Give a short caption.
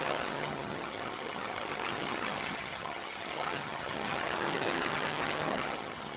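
Surf breaking on a sandy beach: waves crash and wash up the sand one after another.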